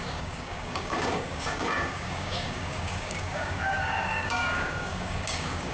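Metal spatula clacking and scraping against a wok as fried chicken pieces are turned in sauce, a handful of sharp knocks over a steady low hiss of frying. A bird calls in the background about halfway through.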